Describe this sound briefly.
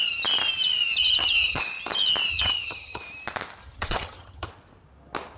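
A Saturn missile battery firing in rapid succession: many overlapping shrill whistles, each falling in pitch, broken by sharp cracks as the small rockets pop.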